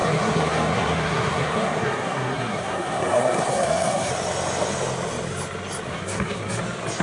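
Volvo L70G wheel loader's diesel engine running under load as the machine drives in and raises its bucket, with a brief high whine near the middle. From about five and a half seconds in come a run of short knocks and thuds as the bucket tips its snow into a truck's tipper bed.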